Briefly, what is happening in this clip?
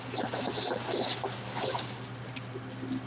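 Hands rummaging through foam packing peanuts in a cardboard box: faint, irregular squeaks and rustles.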